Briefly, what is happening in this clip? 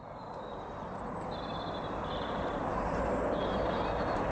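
GB Railfreight Class 66 diesel locomotive approaching, a low engine rumble and rail noise growing steadily louder as it nears. Birds chirp over it.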